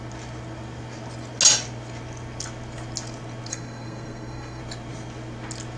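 A metal fork set down on a ceramic dinner plate with one sharp clink about one and a half seconds in, followed by a few faint small clicks.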